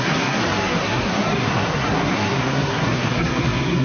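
Loud steady rushing noise with a low hum underneath.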